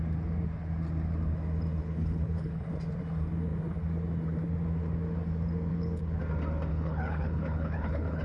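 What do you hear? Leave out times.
Kubota KX161-3 mini excavator's diesel engine running steadily under hydraulic load as the boom and arm are worked, its note dipping briefly a few times.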